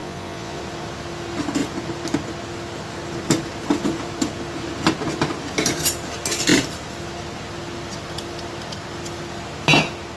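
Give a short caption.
Screwdriver and small metal parts clicking, clinking and scraping against a TV's sheet-metal back chassis as a main board is fitted.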